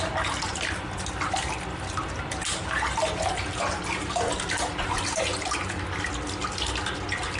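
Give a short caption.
Water splashing and dripping in a small plastic tub as a wet cat is washed by hand.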